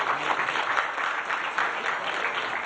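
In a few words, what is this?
applause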